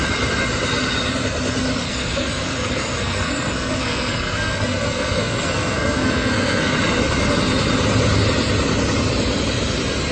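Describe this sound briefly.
Double-stack intermodal container cars of a CSX freight train rolling past.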